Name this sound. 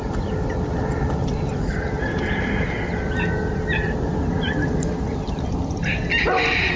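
birds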